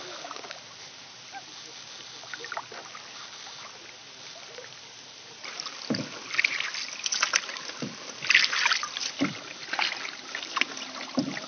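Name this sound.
canoe paddle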